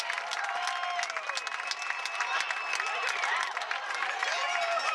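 Crowd in the stands cheering and clapping, many voices shouting at once over a run of sharp claps.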